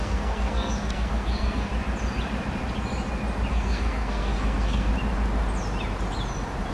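Songbirds chirping in many short high calls over a steady low rumble from the approaching GE diesel locomotive.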